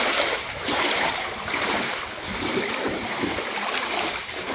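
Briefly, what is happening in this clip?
Steady rush of flowing stream water, with irregular crunching steps on stones and dry leaves and wind buffeting the microphone.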